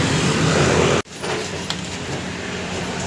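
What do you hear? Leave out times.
Street traffic: a steady hum of vehicles.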